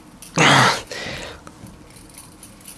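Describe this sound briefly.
A man breathing out hard and catching his breath after a set of cable triceps pushdowns.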